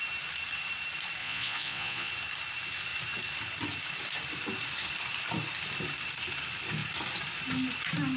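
A few short, low grunt-like sounds and faint clicks over a steady high-pitched whine; the loudest grunts come near the end.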